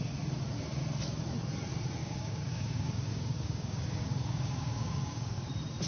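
Steady low rumble of outdoor background noise, with a single sharp click near the end.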